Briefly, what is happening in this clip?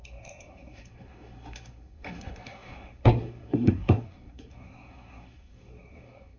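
Handling noise from a phone held close while filming: soft rustling and a few light clicks.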